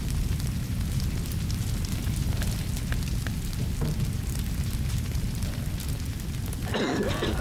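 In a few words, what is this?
fire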